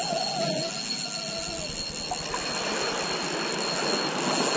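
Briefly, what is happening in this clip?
Daiwa spinning reel's drag giving out line in a steady high whine as a big hooked fish, which the angler takes for a ray, runs off with the line.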